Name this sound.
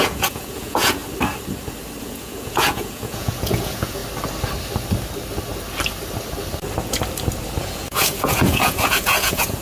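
knife chopping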